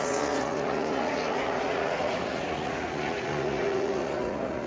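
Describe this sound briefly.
Stock car engines running hard as several cars race around an oval track.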